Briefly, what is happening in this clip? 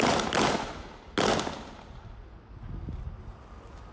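Five gunshots on an outdoor firing range.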